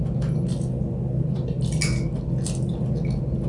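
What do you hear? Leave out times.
Eating at a table: chopsticks clicking and scraping against bowls and plates, with chewing and slurping of noodles and rice, as many short scattered sounds. Under it all runs a steady low hum.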